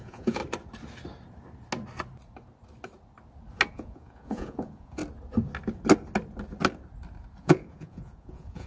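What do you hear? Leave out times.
Plastic bulb sockets being twisted and seated into the back of a 2004–2008 Ford F-150 taillight housing by hand: a string of irregular clicks and knocks.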